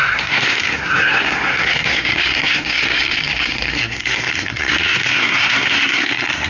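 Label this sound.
cat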